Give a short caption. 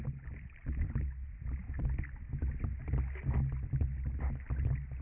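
Water sloshing and splashing around a camera worn by a swimming Labrador carrying a stick, with a heavy low rumble and a dull, crackly wash of paddling water.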